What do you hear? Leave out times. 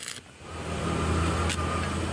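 Arc (stick) welding on iron.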